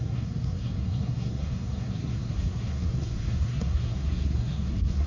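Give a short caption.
People eating, with scattered sharp clicks and crunches of chewing and of food and spoons being handled, over a steady low rumble.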